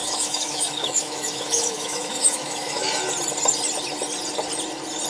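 A small brush spreading liquid hair-system adhesive across a shaved scalp: soft, faint rubbing strokes with thin high squeaks.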